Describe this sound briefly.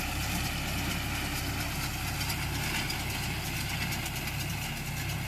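John Deere tractor's diesel engine running steadily as it pulls a working Bharat round baler.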